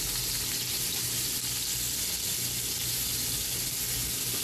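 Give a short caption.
Flour-coated beef cubes frying in hot olive oil in a pot: steady sizzling.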